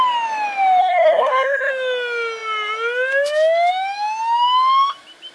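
Ambulance siren on its slow wail: one long fall in pitch over about three seconds, then a rise, switched off abruptly near the end.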